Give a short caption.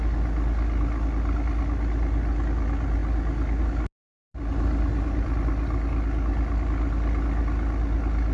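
Heavy diesel truck engine running steadily, heard from inside the cab while driving in traffic.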